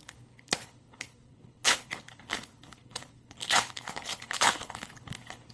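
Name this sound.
card pack wrapper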